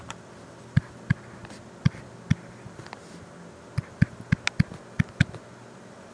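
Stylus tapping and clicking on a tablet while handwriting: a dozen or so sharp, irregular clicks, bunched together between about three and a half and five seconds in.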